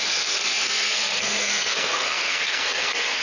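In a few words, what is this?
model train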